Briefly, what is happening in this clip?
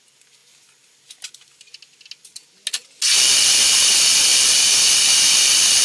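Compressed-air blow gun hissing in two long, steady blasts, clearing aluminium chips off the drilled plate, with a few light clicks in the quiet gap between them.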